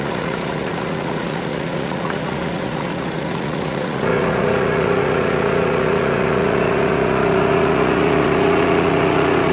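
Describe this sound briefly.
Floodwater pump running steadily, its motor humming as water is pumped out and poured from the discharge pipe.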